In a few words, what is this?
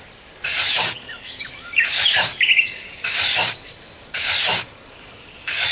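hoe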